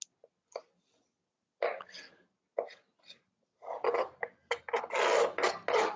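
Kitchen knife cutting tomatoes on a plastic cutting board: a few light taps at first, then a run of quick chops of the blade against the board in the second half.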